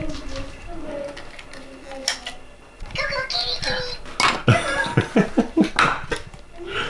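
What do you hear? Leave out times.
A toddler's voice, babbling and exclaiming.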